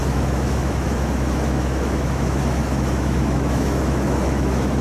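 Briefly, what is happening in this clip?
River tour boat's engine running with a steady low hum, under a constant rush of water and wind noise on the microphone.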